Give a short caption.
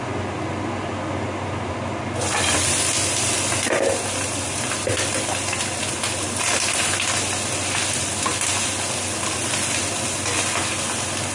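Sliced pork dropped into a hot oiled frying pan.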